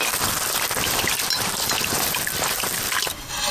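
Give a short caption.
Hot oil in an iron kadai sizzling and crackling as four rolled fuchka (pani puri) dough rounds deep-fry and puff up, turned with a slotted steel skimmer. The oil is well heated, as puris need in order to puff.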